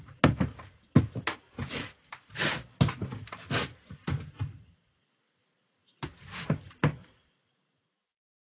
Boot Footsteps on wooden surface
Performed Foley recording for picture of a man who walks slowly in his old abandoned camping hut/house. There's walking, stopping and some foot scrapes as well. Might be useful!
Sennheiser 416 into UAD Solo 610 Tube preamp.
abandoned, boots, feet, floor, foot, footsteps, hollow, hut, man, old, scrape, slowly, surface, walk, walking, wood, wooden